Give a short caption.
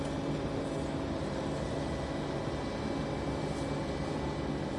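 Lattice-boom crane's diesel engine running steadily: a constant drone with a few unchanging hum tones and a faint high whine above it.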